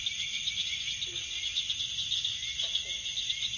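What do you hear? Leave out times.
Steady insect chorus, a dense high trill with no break.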